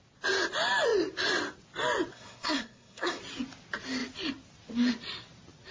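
A woman gasping and whimpering in panicked breaths: a quick run of short voiced gasps that grow shorter and fainter toward the end.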